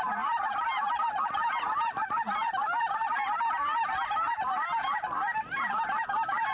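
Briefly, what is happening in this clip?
A flock of lesser Canada geese calling: a steady din of many overlapping honks.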